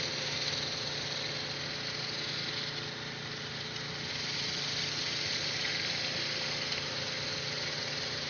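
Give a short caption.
Hot-water pressure washer running steadily, with the hiss of a rotary surface cleaner blasting hot water onto concrete.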